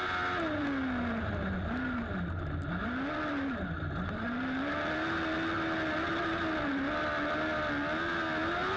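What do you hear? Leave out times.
Speedway racing sidecar's engine running hard at high revs. Its pitch drops and climbs back several times as the throttle is eased and reopened through the bends. Heavy wind and track rush on the onboard microphone runs underneath.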